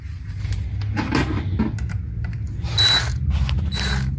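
Plastic radio mounting bracket creaking and clicking as it is handled and a screw is turned into it with a screwdriver: a few short scrapes and clicks.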